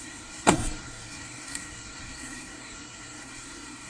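A Mitsubishi Xpander's front door being shut: one solid thump about a second in, then a short low decay.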